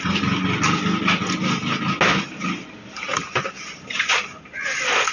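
Sharp clicks and knocks of raw crab shells being handled on a wooden chopping block and cut with kitchen scissors, the loudest knock about halfway through. A low motor hum runs under the first half and then fades.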